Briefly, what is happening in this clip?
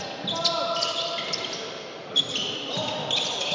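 Voices talking over an indoor basketball game, with the ball bouncing on the hardwood court and the echo of a large sports hall.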